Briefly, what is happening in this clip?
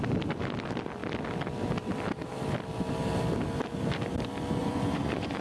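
Motorcycle ride with heavy wind rushing over the microphone.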